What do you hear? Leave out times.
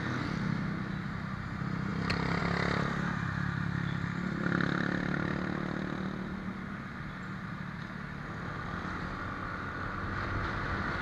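Motorcycle riding through town traffic, heard from the rider's Yamaha scooter: its engine running under steady road noise.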